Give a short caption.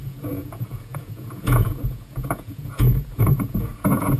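Hollow knocks, thumps and scraping as a plastic fuel tank is worked and levered out of a jetski's fibreglass engine bay.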